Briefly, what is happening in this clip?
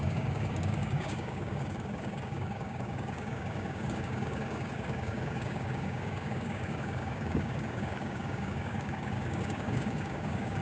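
Steady engine and road rumble heard from inside a moving vehicle.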